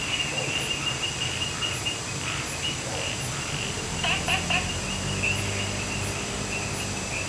茅埔坑溼地, 南投縣埔里鎮桃米里 - Frogs chirping
Frogs chirping, In Wetland Park
Zoom H2n MS+XY
10 August 2015, 22:56